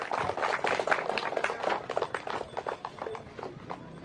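A small crowd clapping, fading away near the end.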